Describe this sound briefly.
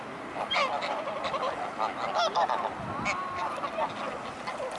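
A flock of greylag geese honking and chattering, many overlapping calls at once.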